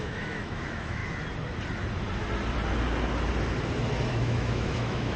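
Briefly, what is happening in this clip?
A steady low rumble of city traffic.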